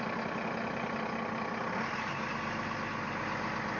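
Caterpillar 966D wheel loader running steadily, its diesel engine and drivetrain heard up close beside the axle and differential that are being checked for a noise. The tone shifts slightly about two seconds in.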